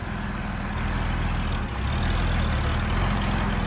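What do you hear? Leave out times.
Heavy diesel engines of a crawler bulldozer and a loaded dump truck running, a steady low drone.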